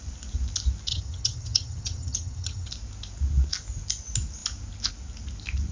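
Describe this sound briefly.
A five-week-old British Shorthair kitten eating soft shredded meat from a plate.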